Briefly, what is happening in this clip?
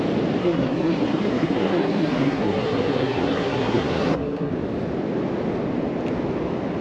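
Ocean surf breaking and washing up a sandy beach: a steady rushing noise.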